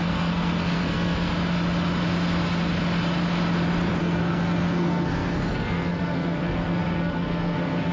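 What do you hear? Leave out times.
Oliver 2255 tractor's Caterpillar 3150 V8 diesel engine running at a steady speed while the tractor drives through snow.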